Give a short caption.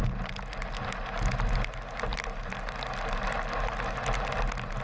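A car driving on a rain-soaked road in heavy rain: a steady hiss of tyres and spray over a low road rumble, with many sharp clicks of raindrops striking the camera.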